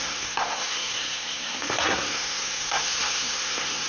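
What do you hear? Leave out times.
Strips of lamb sizzling steadily in a frying pan over high heat, with scattered clicks and scrapes as tongs turn the meat against the pan.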